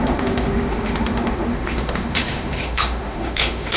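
A person drinking from a plastic water bottle and then handling it: faint small clicks and crackles of the plastic throughout, with a few sharper clicks in the last second or so as the bottle and its cap are handled.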